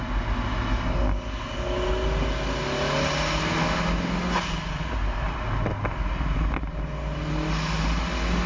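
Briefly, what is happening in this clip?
Turbocharged Mazda Miata's four-cylinder engine pulling up through the revs and easing off several times while it drives a winding road, with a rising engine tone and a rush of hiss on each pull. Heavy wind rumble on the grill-mounted camera's microphone lies under it all.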